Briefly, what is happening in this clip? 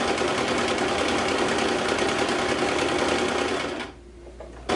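Singer home sewing machine running a stretch stitch through a velour track-pant hem. It sews in several spurts with short stops in between.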